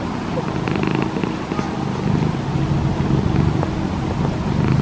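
Cat purring steadily, a low continuous purr, while newborn kittens nurse at the mother cat's belly. A few faint clicks about a second in.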